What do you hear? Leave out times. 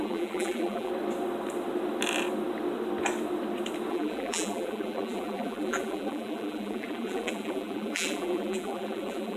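Scattered small plastic clicks and taps from handling a blood glucose testing kit.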